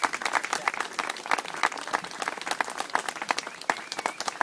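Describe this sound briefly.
Crowd of guests applauding.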